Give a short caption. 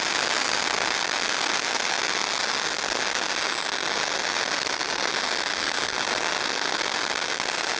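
Crackling ground fountain firework spraying sparks: a dense, steady hiss packed with many tiny rapid crackles and pops.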